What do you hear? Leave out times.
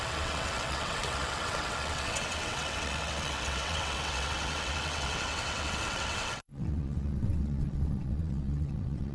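Steady motor-vehicle noise heard from inside a car.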